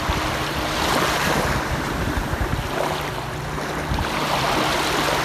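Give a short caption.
Small waves breaking and washing up a sandy beach.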